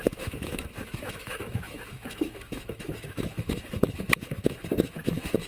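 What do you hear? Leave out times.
A greyhound climbing stairs.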